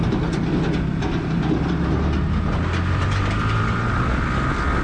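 Yamaha R15 V3 motorcycle engine running on the move, its note rising a little about two seconds in. A thin steady whine sounds over it for the last couple of seconds.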